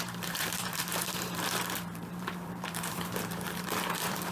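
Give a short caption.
Kit packaging crinkling and rustling in irregular bursts as it is handled, over a steady low hum.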